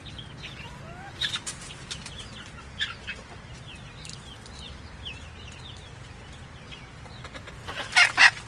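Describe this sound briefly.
Domestic hens clucking.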